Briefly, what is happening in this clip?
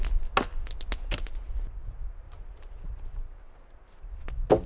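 Small forest axe striking a dead spruce pole, knocking off branch stubs.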